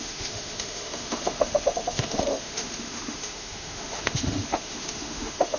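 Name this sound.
rooster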